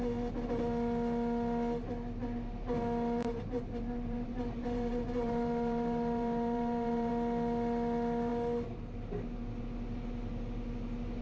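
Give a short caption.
Sawmill saw line running.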